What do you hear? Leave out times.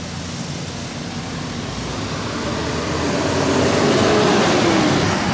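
Road traffic on a steep uphill bend: trucks, a bus, a motorbike and cars driving past one after another, each passing swelling up and fading away.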